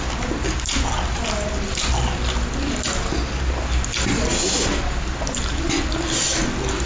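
Chewing and tearing crispy fried chicken by hand, heard as irregular short crunches and crackles with soft wet chewing between them.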